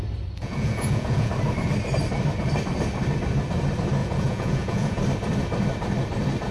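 Passenger train running at speed: a steady rumble of the coaches with a rhythmic clatter of wheels over the rails.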